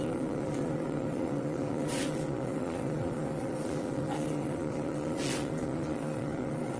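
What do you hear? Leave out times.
A steady low hum made of several even tones, with a few faint clicks spread through it.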